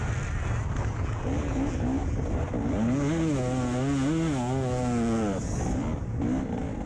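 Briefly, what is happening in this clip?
TM 300 two-stroke motocross bike engine being ridden hard, its pitch repeatedly climbing under throttle and dropping as the rider backs off and shifts.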